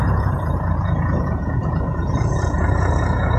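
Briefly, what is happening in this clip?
Scania tractor unit's diesel engine running under load as the truck pulls away slowly in gear, a deep steady rumble that grows gradually louder. The truck is on a test drive after its high/low range gear servo was repaired.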